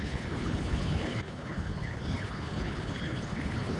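Steady outdoor background ambience with a few faint, scattered bird chirps.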